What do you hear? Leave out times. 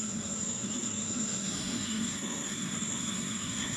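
Jets Munt M210TS model jet turbine in a large-scale RC BAe Hawk, running with a steady high-pitched whine over a low rush.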